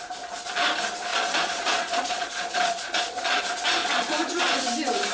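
New paint roller rolled back and forth along a strip of sticky masking tape, the tape crackling and ticking as it lifts loose fibres off the roller's nap before painting. A steady faint hum runs underneath.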